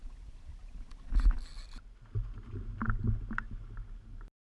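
Wind and water noise around a kayak on choppy water, with a loud knock about one and a half seconds in and a few sharp clicks a little after the three-second mark. The sound cuts off suddenly near the end.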